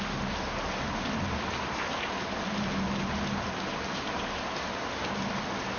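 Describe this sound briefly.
Steady rain falling on a surface, an even hiss with scattered sharp drop ticks.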